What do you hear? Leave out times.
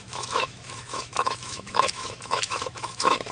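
Spice paste being ground on a flat grinding stone (shil-pata).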